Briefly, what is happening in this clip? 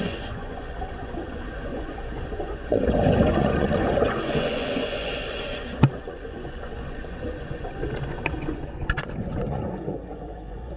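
Scuba diver breathing through a regulator underwater.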